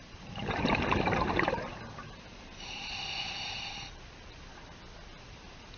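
Scuba diver breathing through a regulator underwater. An exhale sends out a rush of bubbles about half a second in, lasting about a second. Then an inhale hisses through the regulator with a steady whistling tone.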